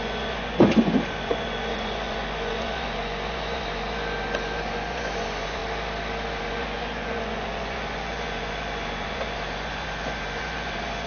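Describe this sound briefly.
Log truck's engine and crane hydraulics running steadily as the knuckleboom loader works.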